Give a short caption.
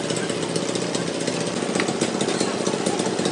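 A machine running steadily with a fast pulsing rattle, and a couple of sharp metal clinks from tools and parts being handled.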